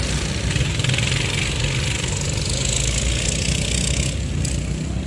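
Several box-stock Baja minibikes' small engines running together, steady and continuous, as the bikes race around a dirt track.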